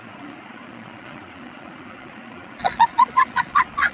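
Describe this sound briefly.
A meme clip of a small child laughing hysterically, edited in.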